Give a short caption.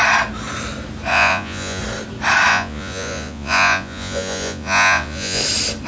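A woman breathing hard through her open mouth in a steady rhythm.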